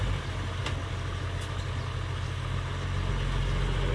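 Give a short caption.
Diesel engine of a small dump truck running steadily while its bed tips up to pour out soil.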